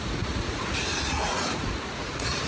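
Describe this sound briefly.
Metal spoon stirring and scraping through bubbling glutinous rice in a wide metal pan.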